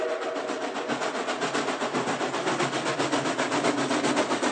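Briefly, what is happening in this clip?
Doubleheaded steam locomotives, Southern Railway 2-8-0 No. 630 and 2-8-2 No. 4501, hauling a freight train: a steam whistle gives one short blast.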